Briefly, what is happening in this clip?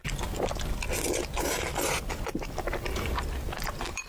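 Close-miked eating: chewing and smacking on mouthfuls of a saucy rice dish, with the clicks of a metal spoon against a glass bowl.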